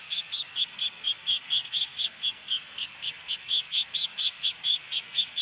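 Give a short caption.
Osprey calling at the nest.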